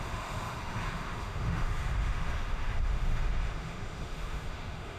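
Taff Vale Railway 0-6-2 tank engine No. 85 moving slowly while shunting, a steady hiss of steam over a low rumble that swells a little in the middle.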